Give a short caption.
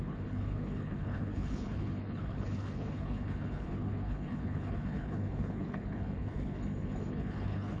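Steady, even drone of a small electric blower.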